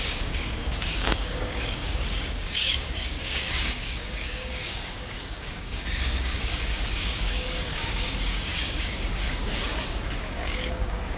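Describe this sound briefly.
Birds calling outdoors.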